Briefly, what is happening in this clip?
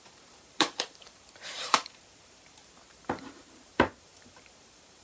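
Plastic stamp ink pad cases being handled and set down on the desk: about seven sharp clicks and knocks at irregular intervals.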